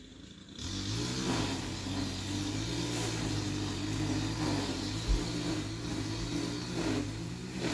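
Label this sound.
motor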